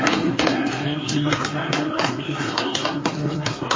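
Spoon scraping and tapping yogurt out of a plastic cup into a glass: a string of small irregular clicks and taps.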